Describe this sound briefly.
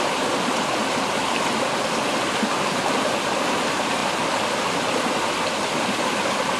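Steady rushing of a flowing stream, an even wash of water noise that does not change.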